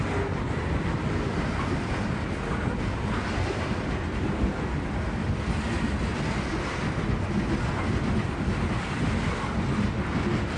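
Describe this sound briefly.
Freight train of open-top hopper cars rolling past at a steady pace, its steel wheels clattering on the rails.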